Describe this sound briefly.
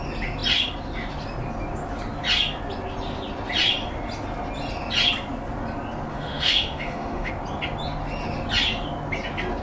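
Caged red-billed leiothrix (Chinese nightingales) calling.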